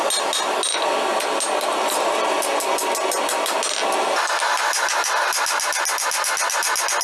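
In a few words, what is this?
hammer on anvil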